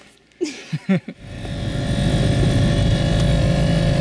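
Inside a UAZ Patriot's cabin on the move: steady engine and road noise with the heater fan running, a din that sounds like it is falling apart. It sets in about one and a half seconds in, after a click and a few short squeaks.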